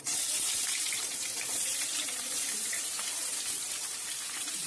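Onions tipped into hot oil in a kadai set off a loud, steady sizzle. It starts suddenly a moment in.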